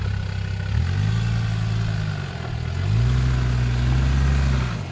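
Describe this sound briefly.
Land Rover Discovery 2 Td5's 2.5-litre five-cylinder turbodiesel engine under load, revving up and easing off again and again as the truck crawls through deep ruts. A few sharp knocks come through at intervals.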